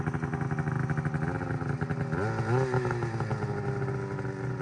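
2018 Ski-Doo 600 RS race snowmobile's two-stroke engine running steadily, with one short rev rising and falling back about halfway through.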